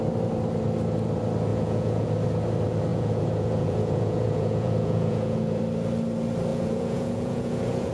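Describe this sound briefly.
Ski boat's engine running steadily at towing speed, pulling a slalom water skier, over a steady rush of wind and water.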